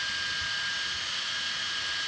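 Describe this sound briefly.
Bambu Lab X1 Carbon 3D printer running its device self-test: a steady whooshing hiss with a thin high tone held throughout.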